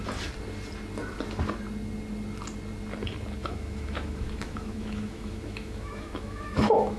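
A person chewing a mouthful of hot dog in a soft bun: faint, wet mouth clicks and smacks throughout. Near the end comes one short, loud vocal sound with the mouth full.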